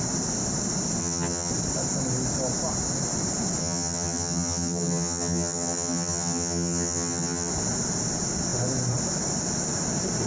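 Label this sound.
insects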